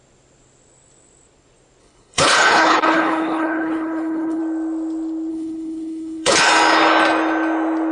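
Two pistol shots from a Glock 23 in .40 S&W, about four seconds apart, each striking a steel silhouette target. After each sharp hit the steel rings on with a steady tone that fades over several seconds.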